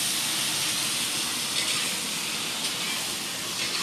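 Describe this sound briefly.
Vegetables frying in a large wok over a gas burner: a steady sizzle.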